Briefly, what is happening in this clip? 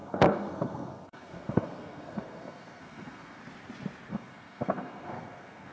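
Distant explosions and gunfire: a string of heavy booms, each with a long rumbling echo.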